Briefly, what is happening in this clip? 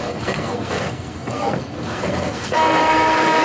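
Epson inkjet printer printing a nozzle check sheet: soft mechanism clicks and rattles.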